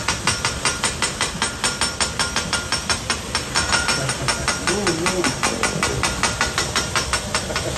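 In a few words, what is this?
spatula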